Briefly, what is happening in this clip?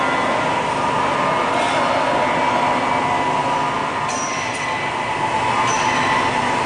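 Steady machine-shop noise of metalworking machine tools running, with a constant high whine and scattered short, high chirps.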